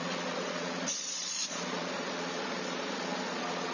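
Gravity-feed airbrush giving one short hissing burst of spray, about a second in and lasting about half a second, over a steady low hum.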